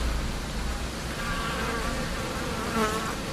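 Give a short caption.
Flying insects buzzing.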